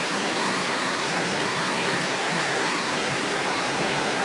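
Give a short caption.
Shallow, rocky creek rushing over stones, a steady, even rush of water with no break.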